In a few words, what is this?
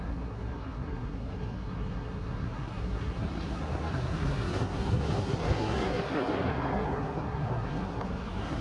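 freight train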